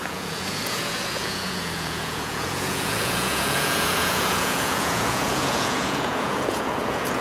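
Street traffic with a car driving close past: engine and tyre noise swelling to a peak around the middle, then easing.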